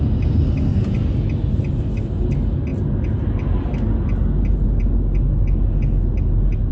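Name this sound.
car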